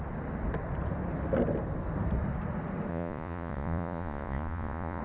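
Steady wind rushing over the camera microphone, with one brief short sound about one and a half seconds in.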